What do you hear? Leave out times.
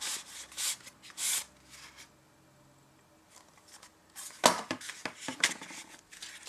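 Small cardboard box and plastic packaging being opened and handled: irregular crinkles, rustles and sharp clicks.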